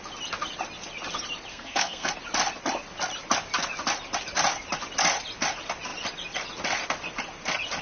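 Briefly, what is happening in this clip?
Chickens pecking grain from feed trays: a fast, irregular patter of beak taps.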